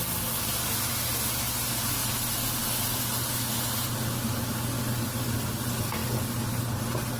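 Rice, meat and mushrooms sizzling in a nonstick wok with a steady hiss. In the last few seconds a spatula stirs the rice and scrapes against the pan with a few short clicks, over a steady low hum.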